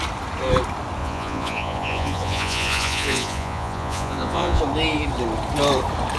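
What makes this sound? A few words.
water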